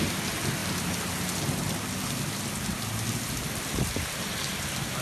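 Heavy rain pouring steadily onto pavement in a thunderstorm, with a low rumble underneath and one short thump about four seconds in.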